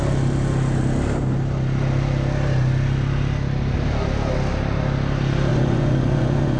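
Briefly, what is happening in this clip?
ATV engine running at a steady cruising speed, heard from the rider's seat.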